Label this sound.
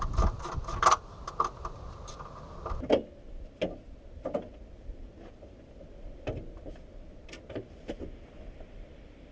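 ratchet wrench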